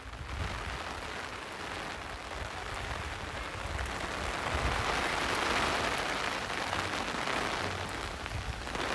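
Heavy rain falling steadily on paving and foliage as an even hiss, growing stronger about halfway through and again near the end.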